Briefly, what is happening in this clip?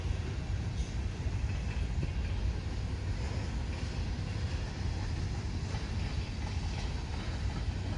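Freight train of covered hoppers and tank cars rolling steadily past: a continuous low rumble of steel wheels on rail, with an occasional knock as the cars pass.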